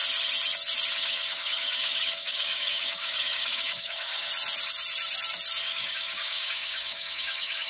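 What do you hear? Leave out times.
Small Tesla coil running continuously, its corona discharge producing a steady, high-pitched hissing buzz with a constant tone underneath.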